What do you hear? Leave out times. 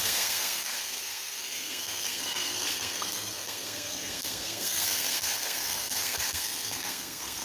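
Cubed onion, garlic cloves and green chillies dropped into hot mustard oil.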